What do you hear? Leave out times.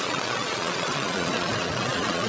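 Steady rush of a river pouring over rocks at a small waterfall, an even, unbroken hiss of white water.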